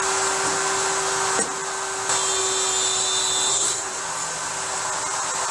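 Router in a CNC router table running at speed with a steady high whine while box-joint fingers are cut into the end of a board. The sound breaks off briefly about one and a half seconds in and shifts slightly twice.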